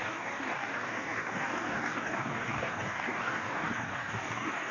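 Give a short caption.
Borewell outlet pipe pouring a strong stream of water into a concrete tank: a steady splashing rush.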